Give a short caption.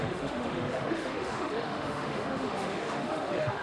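Crowd chatter: many people talking at once in a large hall, a steady babble of overlapping voices with no single speaker standing out.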